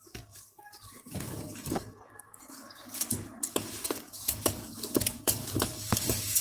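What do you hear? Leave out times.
Scissors snipping mint stems: a run of short, sharp clicks at irregular intervals over leaves rustling and brushing close by.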